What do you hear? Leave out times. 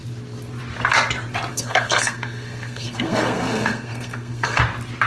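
Scattered taps and clicks of things being handled and tapped.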